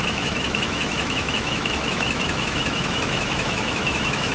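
A dekotora (decorated) light truck's diesel engine running as the truck creeps forward at low speed, over a fast-pulsing high tone that runs steadily throughout.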